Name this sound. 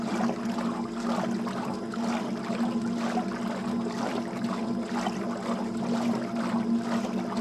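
water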